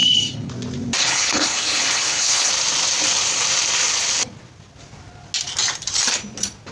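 Short high tone at the start, then food sizzling in a frying pan as it is stirred with a spatula, with a knock about a second into the stirring. Near the end, spoons and cutlery clink as they go into a plastic dish rack's cutlery basket.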